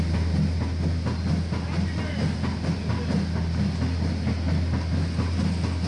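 Heavy machinery engine running steadily: a deep, even hum with a rough, fluttering rumble over it.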